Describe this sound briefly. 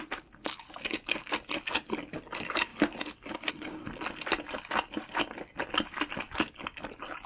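Close-miked chewing of a seaweed-wrapped gimbap roll.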